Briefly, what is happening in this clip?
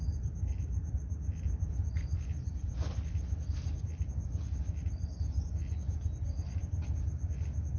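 Insects trilling: a steady, rapidly pulsing high-pitched trill.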